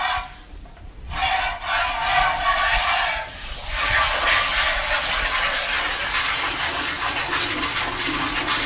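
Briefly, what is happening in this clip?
Hand milking.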